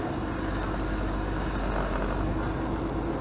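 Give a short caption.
Semi-truck's diesel engine running steadily, heard from inside the cab as the truck moves slowly.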